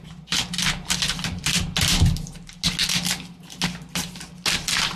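Foil trading-card pack crinkling and crackling as gloved hands open it and slide out the card inside: a run of irregular sharp crackles and small taps.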